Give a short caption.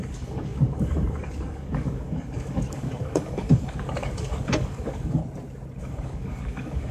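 A vehicle driving slowly over a rough dirt track, heard from inside the cab: a steady low engine and road rumble with frequent knocks and rattles as it bumps over the ruts.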